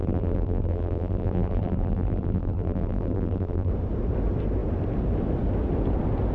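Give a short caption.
A car driving steadily on a wet asphalt road: constant tyre and road noise over a deep, unbroken rumble.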